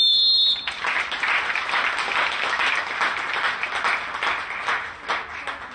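A referee's whistle blown once, a short steady shrill blast, followed by clapping for about four seconds that fades out near the end.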